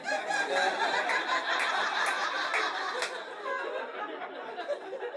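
Audience laughing together, louder at first and tapering off in the second half.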